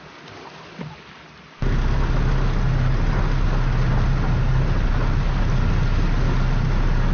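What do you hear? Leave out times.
A small boat's 25 hp outboard motor running steadily under way.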